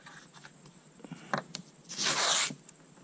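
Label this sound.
masking tape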